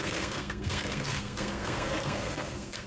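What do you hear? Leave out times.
A spoon stirring crisp rice cereal into melted chocolate and marshmallow in a stainless steel bowl: quick, irregular scraping and rustling strokes. A faint steady low hum sits underneath.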